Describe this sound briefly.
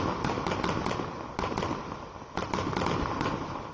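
Aerial firework shells bursting.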